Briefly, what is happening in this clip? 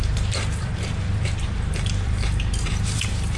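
People eating: scattered small clicks and taps of spoons and forks on plates and bowls, over a steady low hum.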